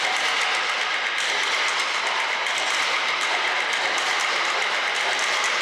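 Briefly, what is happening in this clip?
Percussion trio playing objects on a tabletop, making a dense, continuous rattling noise with no pauses or accents.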